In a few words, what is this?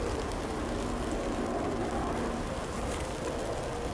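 sizzling pan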